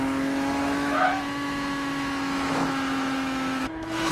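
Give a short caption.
Film car-chase soundtrack: car engines revving hard, their pitch climbing.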